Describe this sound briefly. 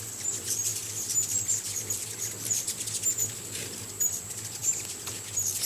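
A crowd of hummingbirds at feeders: a constant scatter of rapid high chip calls and twitters, with quick whirring wing sounds as birds dart close past.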